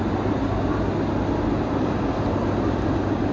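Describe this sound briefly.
Busy city street ambience: a steady low rumble of traffic and street noise, with no distinct single events.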